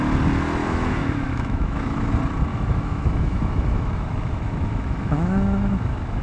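Kawasaki KLR650's single-cylinder four-stroke engine pulling away and riding on, with wind noise rushing over the helmet-mounted microphone.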